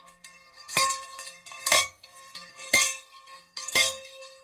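Hand post driver striking the top of a galvanized steel ground rod, four blows about a second apart, each with a metallic ring, driving the rod into the ground.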